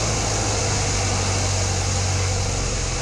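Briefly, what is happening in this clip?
Cessna 172's piston engine and propeller droning steadily, heard from inside the cabin during the approach and landing.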